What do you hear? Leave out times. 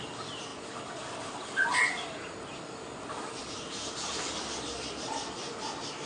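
Bird calls outdoors.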